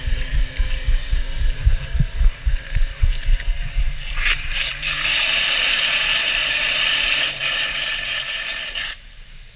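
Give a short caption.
Fire-sport attack run: heavy, irregular thumps and wind buffeting as the crew runs with the charged hose line, with a motor hum that rises slightly in pitch.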